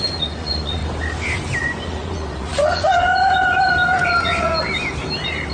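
A rooster crowing once about halfway through, its final note held for about two seconds, with small birds chirping now and then.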